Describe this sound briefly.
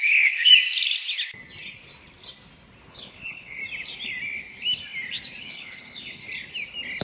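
Many songbirds chirping and singing together in a dense dawn chorus.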